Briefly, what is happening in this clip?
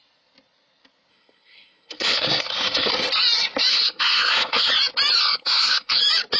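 Wings flapping and claws scrabbling against the wooden nest box as a screech owl on her eggs fights a woodpecker that has come into the box.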